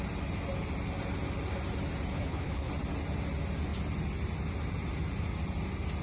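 Diesel engine of an excavator-based PVD installation rig running steadily at a low idle-like drone, with a single sharp click about three and a half seconds in.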